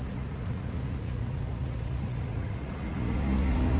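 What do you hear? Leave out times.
Steady low hum of road traffic.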